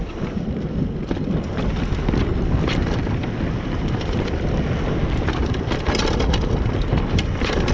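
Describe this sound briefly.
Downhill mountain bike ridden fast over a dirt forest trail: a steady low rumble of tyres on dirt and wind on the microphone, broken by rattles and knocks as the bike hits bumps.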